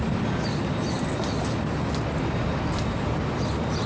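Steady city street traffic noise, with a scatter of short, sharp clicks over it.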